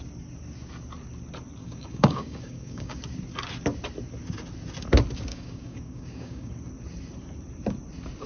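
A handful of short, sharp knocks and clicks, the loudest a little past two seconds and about five seconds in, over a faint, steady high insect trill.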